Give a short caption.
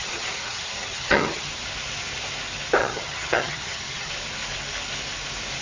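Turmeric-seasoned tofu frying in hot oil: a steady sizzle, broken by a few short knocks.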